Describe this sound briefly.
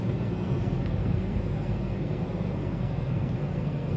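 Steady engine hum and road noise heard from inside a moving vehicle.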